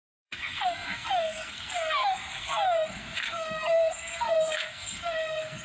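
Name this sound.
wild dog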